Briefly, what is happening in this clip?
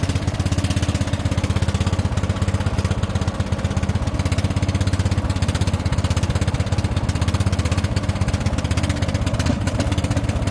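Engine of a homemade mini dump truck running steadily with a rapid, even beat while the truck drives under its own power on its freshly repaired transmission.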